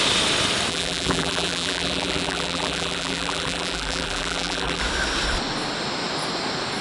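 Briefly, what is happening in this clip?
Forest ambience: insects trilling in a fast pulsing chirr over a constant rushing like running water.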